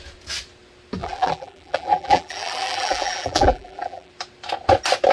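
Kydex holster parts and tools clicking and knocking on a workbench during assembly, with a brief whir of a small motor about two and a half seconds in.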